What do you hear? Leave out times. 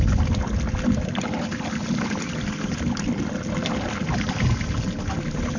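Seawater slapping and trickling against the hull of a small fishing boat, with a few light knocks.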